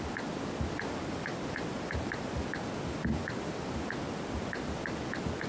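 Typing on a smartphone's on-screen keyboard: faint, short ticks, one per key press, coming at an uneven pace of two or three a second, with one louder knock about halfway through.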